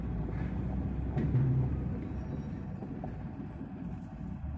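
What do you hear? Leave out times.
Heavy diesel trucks running and moving close by, a steady low engine rumble.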